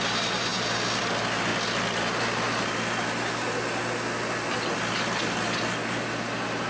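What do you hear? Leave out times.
Excavator's diesel engine running steadily.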